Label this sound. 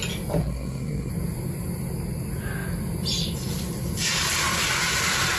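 frying pan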